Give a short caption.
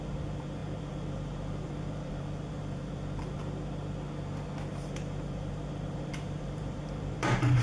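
Handling noise from a micro-USB OTG adapter and flash drive being unplugged from a tablet and handled.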